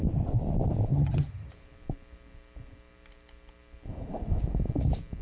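Muffled low rumbling and knocking close to a desk microphone, in two stretches, with a single sharp click between them.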